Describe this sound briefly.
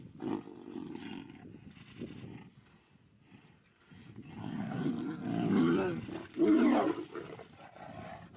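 Tigers fighting, with repeated loud bouts of roars and snarls.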